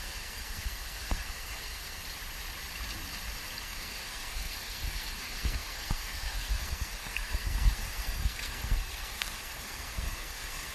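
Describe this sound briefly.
Pool water sloshing and lapping against a camera pushed along at the water's surface: a muffled low rumble with irregular thumps and a faint hiss.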